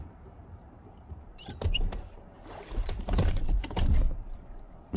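Dull thumps and knocks on the boat's front deck, about four of them with the loudest around four seconds in, as the foot pedal of a Minn Kota Ultrex trolling motor is pushed while the motor is seized and will not turn.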